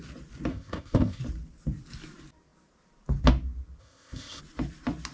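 Silicone spatula stirring melted chocolate in a stainless steel saucepan, with irregular scrapes and knocks against the pot. The sound drops out briefly just before two and a half seconds in, then the loudest knock comes right after.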